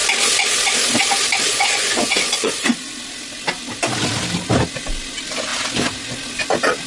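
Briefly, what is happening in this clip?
Water running and sloshing in a steel pot at a kitchen sink, in two spells of hissing, with metal clanks and clinks from the steel pots.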